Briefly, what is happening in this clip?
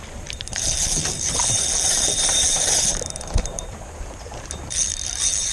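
Spinning reel being cranked to retrieve line in three bursts, each a high whirring from the reel's gears.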